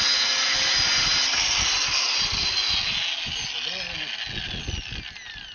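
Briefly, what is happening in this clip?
Angle grinder running at full speed, cutting through the steel rod of a handmade hacksaw frame.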